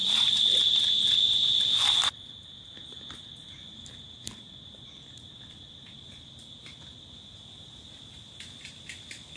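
Insects trilling: a steady high-pitched drone with a hiss above it, which drops suddenly to a faint level about two seconds in and carries on faintly. A few faint clicks come through near the end.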